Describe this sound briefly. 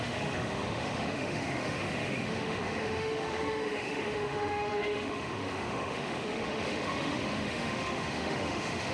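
Empty autorack freight cars rolling past at speed: a loud, steady rumble and clatter of steel wheels on the rails.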